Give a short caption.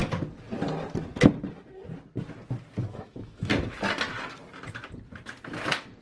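Cables being unplugged and pulled free inside a steel desktop PC chassis: irregular clicks, rattles and rustling of plastic connectors and wiring against sheet metal.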